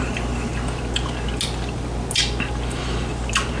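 A handful of faint lip smacks and mouth clicks from someone tasting a sip of tequila, over a steady low hum.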